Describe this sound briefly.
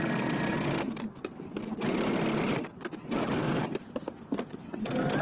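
Home sewing machine topstitching a knit dress with a long 3.5 stitch.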